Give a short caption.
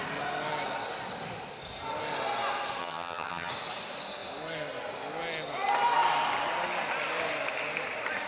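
Sounds of a basketball game in a large gym: the ball bouncing on the court amid the voices of players and spectators calling out, echoing in the hall. The voices swell at a few moments.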